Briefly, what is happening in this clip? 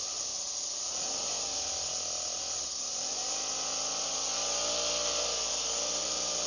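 Wind hiss on the microphone over a BMW F700GS motorcycle's parallel-twin engine running at low speed, its pitch rising and falling with the throttle while splitting lanes in slow traffic.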